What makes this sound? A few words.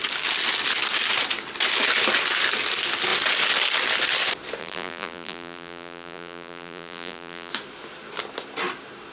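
plastic bag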